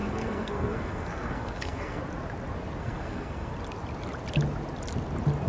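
Steady outdoor background noise, a low even rush of air and water, with scattered faint ticks and a couple of brief low hums near the end.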